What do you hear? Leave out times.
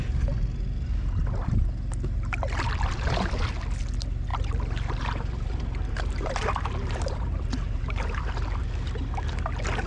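Kayak paddling: repeated paddle strokes splashing and dripping in the water, with a few louder knocks.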